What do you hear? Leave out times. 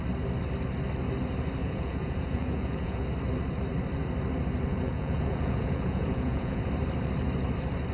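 A fishing boat's engine running steadily, mixed with a constant rush of water around the hull.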